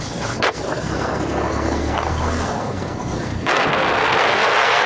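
KTM motorcycle engine running at a steady pace while riding, with heavy wind buffeting on the handheld phone's microphone that grows louder from about three and a half seconds in.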